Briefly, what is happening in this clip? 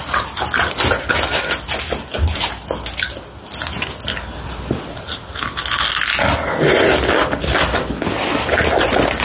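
Close-miked mukbang eating sounds: chewing and crunching mouthfuls of kimchi bibimbap wrapped in roasted seaweed, with many small wet clicks. A wooden spoon stirs and scrapes the rice in a ceramic bowl.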